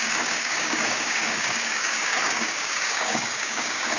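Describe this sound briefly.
Small waterfall partly frozen into icicles, its water falling and splashing steadily onto rock and ice.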